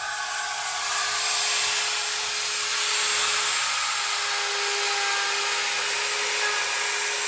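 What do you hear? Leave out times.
Electric plunge router switched on.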